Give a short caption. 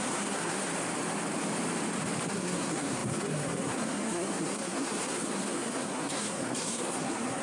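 Steady rushing noise of sea wind and surf at a seafront, with wind buffeting the microphone.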